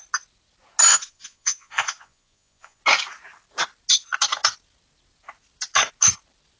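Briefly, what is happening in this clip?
Irregular sharp metallic clicks and taps as parts and tools are handled while reassembling a plunger sprayer pump's brass manifold.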